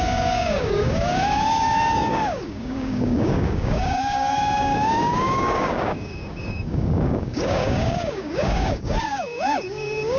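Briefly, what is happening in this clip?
FPV racing quadcopter's electric motors and propellers whining, the pitch climbing and falling with the throttle.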